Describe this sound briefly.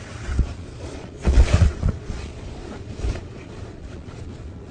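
Fabric cat play tunnel rustling in irregular bursts, with soft bumps, as it is shifted and handled.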